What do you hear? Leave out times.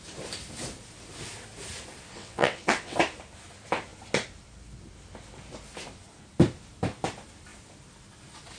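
Handling noises: scattered knocks and clicks over faint rustling, about nine in all, in small clusters.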